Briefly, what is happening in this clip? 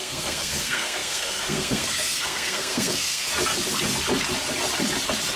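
Rustling plastic and light clicks as containers and a plastic produce bag are handled.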